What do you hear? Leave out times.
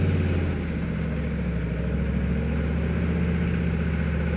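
1983 Chevrolet K5 Blazer's 6.2-litre V8 diesel engine pulling the truck slowly up a steep dirt hill climb, growing louder as it nears, its note rising and falling with the throttle.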